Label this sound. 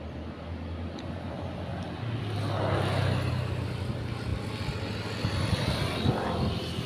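vehicle engine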